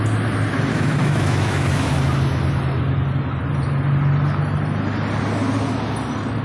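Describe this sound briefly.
Road traffic.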